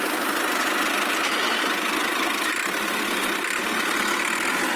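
A miniature model tractor's small electric motor and gears running steadily as it drives, a continuous even mechanical whir with no deep bass.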